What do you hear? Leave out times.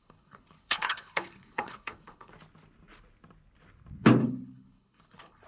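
Scattered knocks and a cluster of clattering strikes.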